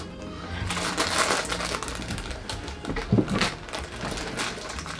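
Crinkling of plastic candy packets and scattered small clicks of candy pieces on the tabletop as gingerbread-house decorations are handled.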